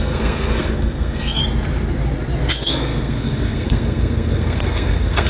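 A bird gives a short, loud squawk about three seconds in, with fainter chirps a little before it, over a steady low background rumble. A single sharp click follows about a second later.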